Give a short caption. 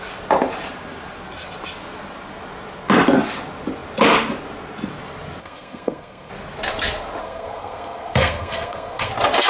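Wooden blocks are set down on a table, a few sharp separate knocks.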